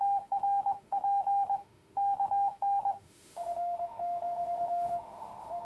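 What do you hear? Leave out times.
Morse code (CW) on a QCX mini 5 W transceiver.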